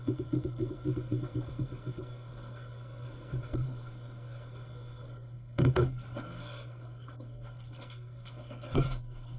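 A printer running with a rapid, even mechanical chatter that stops about two seconds in, over a steady low hum. Two loud knocks come later, about three seconds apart.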